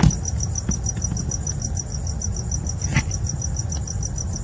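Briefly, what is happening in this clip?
Crickets chirping in a steady high trill over a low hum, with a few sharp clicks.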